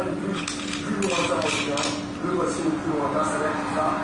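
Background speech with a steady low hum, and a few light clicks as the metal vape tank's parts are handled and fitted together.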